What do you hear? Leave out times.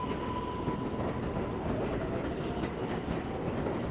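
R143 subway train departing on elevated track.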